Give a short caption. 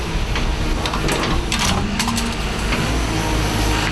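Hyundai HX180 excavator's diesel engine and hydraulics running steadily, rising in pitch as the grab and arm work under load. Scattered metal clanks and knocks come from car scrap being gripped and moved.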